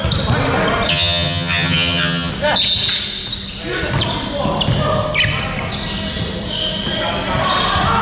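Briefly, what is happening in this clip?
Basketball game play in a large gym hall: a basketball bouncing on the wooden court in many short sharp thuds, with players' voices calling out, all echoing in the hall.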